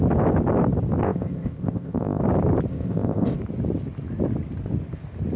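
Wind buffeting the microphone: a loud, uneven low rumble that swells and drops irregularly.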